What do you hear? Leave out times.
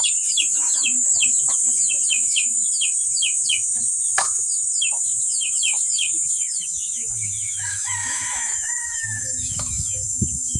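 Rural yard ambience.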